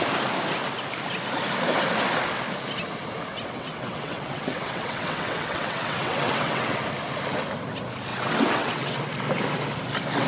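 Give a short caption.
Small waves breaking and washing up a sandy beach.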